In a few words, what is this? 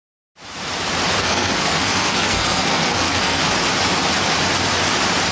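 weir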